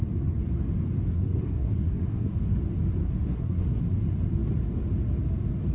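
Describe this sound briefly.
Steady low rumble of airflow and engine noise inside the economy cabin of a Boeing 777-300ER in flight.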